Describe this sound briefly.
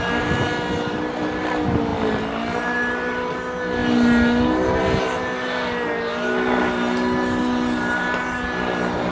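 Radio-controlled 90-size model helicopter's engine and rotor running hard.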